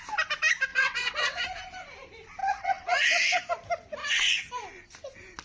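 Several people laughing hard in quick repeated ha-ha bursts, with two short, breathy, hissing laughs about halfway through.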